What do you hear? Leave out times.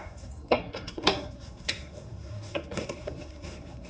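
Scattered light clicks, taps and rubbing of hand tools being handled.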